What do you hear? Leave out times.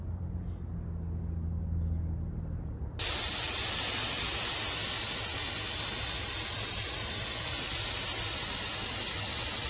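Aerosol spray can spraying coating onto a clay oni-gawara roof tile.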